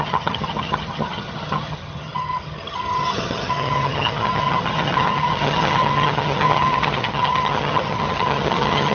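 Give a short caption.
Caterpillar D6R LGP crawler dozer at work.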